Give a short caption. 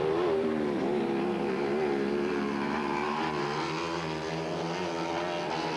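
Dirt bike engines running and revving off and on, their pitch wavering up and down.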